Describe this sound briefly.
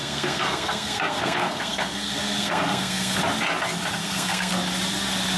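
Caterpillar 320C excavator's diesel engine working under varying load, its pitch rising and falling as the hydraulics are worked, with repeated sharp cracks and knocks as the machine breaks through brush and small trees.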